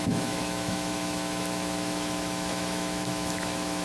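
Steady electrical mains hum through the microphone and sound system, with one brief low thump shortly after the start.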